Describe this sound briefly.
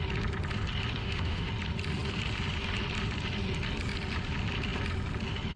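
Wind buffeting the microphone of a bicycle-ride camera, over the steady rumble of tyres rolling on a crushed-limestone trail.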